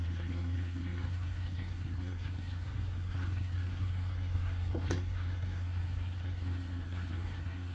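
Meatballs sizzling in hot oil in a frying pan over a steady low hum, with one sharp click about four and a half seconds in.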